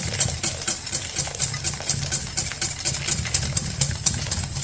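Wire whisk beating fast against a stainless steel mixing bowl: a rapid, even run of metallic clicks as hot milk is poured into beaten eggs and sugar for a crème caramel custard.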